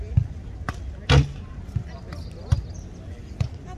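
Volleyball being struck by bare hands and forearms in a passing drill: a series of sharp slaps, about six, the loudest a little over a second in.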